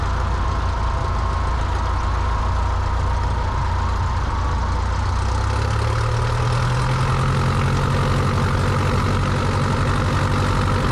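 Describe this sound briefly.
Cessna 172's piston engine and propeller running at low idle power during the landing rollout, a steady low drone.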